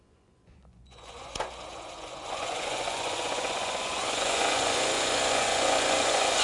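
Cordless drill driving a Phillips-head screw through a plastic grille bracket into a clip. It starts about half a second in, grows louder as it runs, then stops abruptly at the end.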